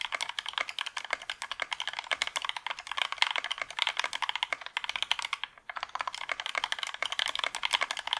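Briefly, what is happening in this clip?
Fast, continuous typing on a keyboard fitted with Thic Thock Marshmallow progressive linear switches (nylon housing, POM stem), lubed with Krytox 205g0 on the housings and stem: a dense, steady patter of keystrokes.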